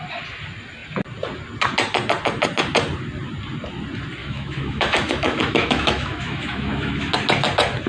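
A person kissing a cat's head over and over: three quick runs of sharp lip-smacking kisses, about nine a second, the last run shorter.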